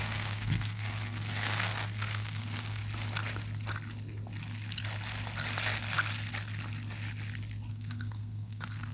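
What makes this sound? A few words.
crinkling material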